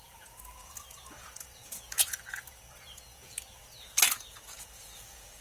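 A hen's egg being cracked over a metal mixing bowl: a short crack about two seconds in and a louder click a couple of seconds later. Faint bird chirps can be heard in the background.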